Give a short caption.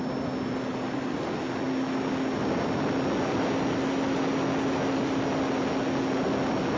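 ParkZone T-28 RC plane's electric motor and propeller droning steadily in flight, with heavy wind rush over the wing-mounted camera's microphone.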